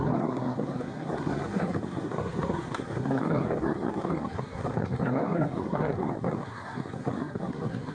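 Wind rushing over the microphone during a downhill ski run, mixed with the steady hiss of skis scraping through snow in a snowplow.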